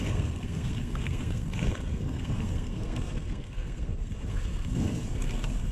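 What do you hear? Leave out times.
Wind buffeting the camera microphone over the rumble and rattle of mountain-bike tyres rolling down a gravel forest trail.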